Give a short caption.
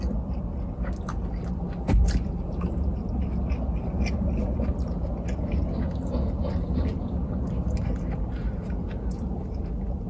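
Close-up chewing of a mouthful of burger: soft wet mouth clicks and smacks, over a steady low hum.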